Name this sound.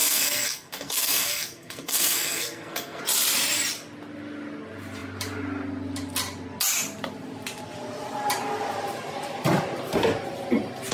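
car lift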